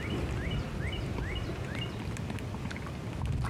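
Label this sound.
bird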